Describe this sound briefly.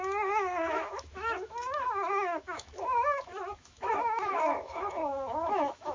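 Newborn German Shorthaired Pointer puppies, a few hours old, crying: a steady string of short, wavering squeals, one after another with hardly a pause.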